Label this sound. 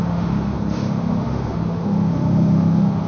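puppy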